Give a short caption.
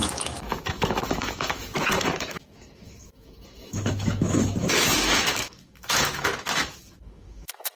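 Kitchen sounds cut together: a fork whisking batter and clinking against a stainless steel mixing bowl, and oil sizzling in a deep fryer. Broken by abrupt cuts and short silences.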